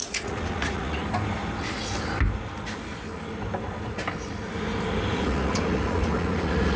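Handling noise as a thermal expansion tank is lifted and set onto its threaded fitting on the water-heater pipework: scattered light clicks and taps, with one sharper knock a little over one and a half seconds in. Under it runs a steady low hum that grows a little louder in the second half.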